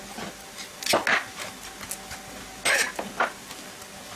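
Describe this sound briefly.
Table knife spreading herb garlic butter onto baguette slices on a wooden board: soft scrapes and small taps.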